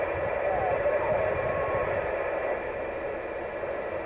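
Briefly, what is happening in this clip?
Cobra 148GTL CB radio's speaker on receive: a steady hiss of static on channel 11 with a weak, garbled distant voice buried in it.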